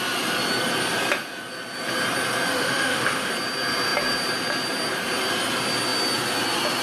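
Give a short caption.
Waring Pro electric meat grinder running under load, grinding raw venison into hamburger.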